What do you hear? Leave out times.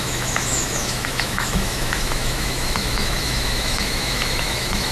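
Thin, high, short chirps and contact calls from small birds of a mixed flock of tits and woodpecker, scattered irregularly over a steady insect drone.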